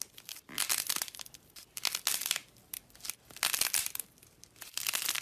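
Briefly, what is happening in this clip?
Hands squeezing, folding and stretching slime, giving irregular bursts of sticky crackling, crinkling and popping.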